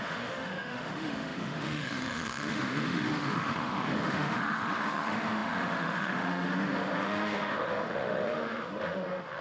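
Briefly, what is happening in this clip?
Several motocross bikes racing, their engines revving up and down in pitch as they pass.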